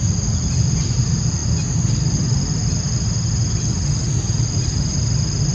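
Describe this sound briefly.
Steady, high-pitched shrill of insects, two unbroken high tones with small regular dips, over a low steady rumble.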